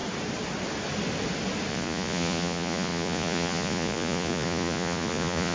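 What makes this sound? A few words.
ocean surf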